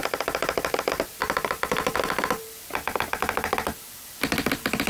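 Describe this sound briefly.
Typing on a Groovestone GS104 full-size mechanical keyboard with factory-lubed 40 g linear 'Neoul' switches, PBT Cherry-profile keycaps and a PC plate over foam-packed layers.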